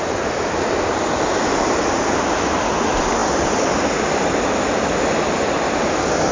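Steady rush of a river running through rapids, an even noise without breaks.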